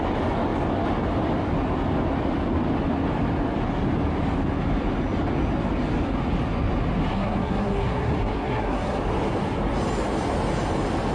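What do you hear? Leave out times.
Moskva-2020 metro train heard from inside the car, running through the tunnel with a steady rumble of wheels on rail and a thin high whine.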